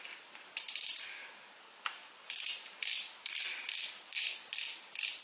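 Brush-tip click-pen concealer (Makeup Revolution Eye Bright Illuminating Under Eye Concealer) being clicked at its twist base to push the concealer up to the brush. A quick cluster of ratchety clicks about half a second in, then a steady run of clicks, about two and a half a second.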